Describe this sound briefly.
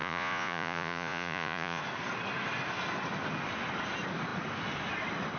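Empty container flat wagons of a long freight train rolling steadily past, their wheels running on the rails with an even, unbroken noise.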